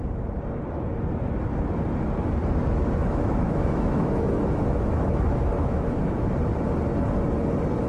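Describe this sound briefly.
Ambient drone soundscape.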